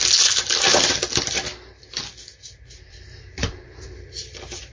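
A plastic Magic: The Gathering booster pack wrapper being torn open and crinkled, loudest for about a second and a half near the start. After it come quieter rustles of the cards being handled, with one tap about three and a half seconds in.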